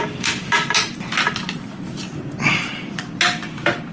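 A quick series of sharp clicks and clacks from hard plastic and metal roof-rack parts being handled: a Rhino-Rack crossbar and its black plastic feet knocking together, with a short scrape about two and a half seconds in.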